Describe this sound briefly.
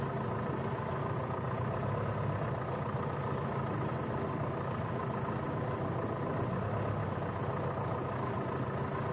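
John Deere tractor's diesel engine running steadily as the tractor drives with a log on its front loader.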